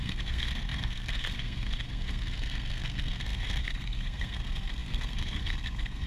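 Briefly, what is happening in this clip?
Motorcycle engine running at road speed with wind rushing past the rider.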